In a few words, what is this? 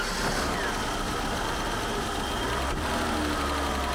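car engine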